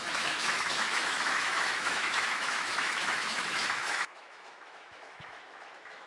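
An audience applauding, which stops abruptly about four seconds in. A couple of faint thumps follow.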